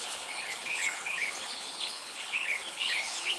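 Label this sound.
bird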